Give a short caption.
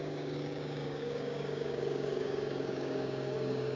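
John Deere farm tractor's diesel engine running hard under load as it pulls a weight-transfer sled, with a steady drone whose pitch slowly sags as the sled bears down.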